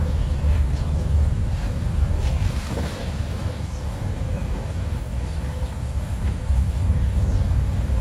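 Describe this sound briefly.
Outdoor field ambience.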